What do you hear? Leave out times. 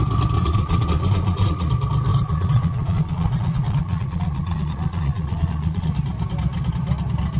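Drag-prepped sixth-generation Chevrolet Camaro running close by after a burnout.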